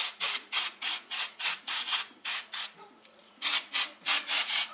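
CRC Brakleen aerosol brake cleaner sprayed in quick short squirts onto a wheel hub and brake backing plate: rapid hisses, about four a second, with a brief pause a little past halfway.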